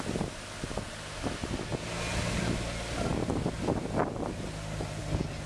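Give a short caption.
Ferrari 599 GTO's V12 engine running at low revs as the car crawls past in slow traffic: a steady low engine note over street noise.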